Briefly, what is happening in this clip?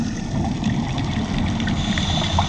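Scuba diver breathing through a regulator, heard underwater.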